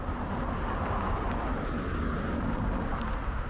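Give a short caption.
A vehicle passing by.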